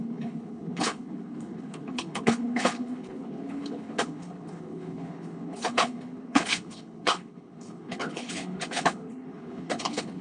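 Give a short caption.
Irregular sharp metal clinks and knocks of hand tools and parts being handled on a gearbox fitted to an engine block, over a steady low hum.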